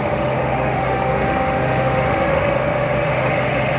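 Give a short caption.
Excavator-mounted hydraulic vibratory pile hammer running, vibrating a steel sheet pile into the ground, with the excavator's engine running.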